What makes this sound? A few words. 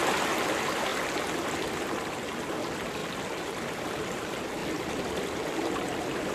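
river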